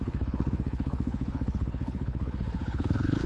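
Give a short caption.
Enduro motorcycle engine running as the bike is ridden over rough forest ground, the revs rising and falling with the throttle.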